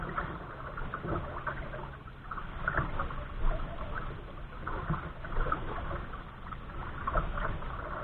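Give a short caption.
Kayak paddle strokes splashing in choppy water, with waves lapping against the hull in repeated swells.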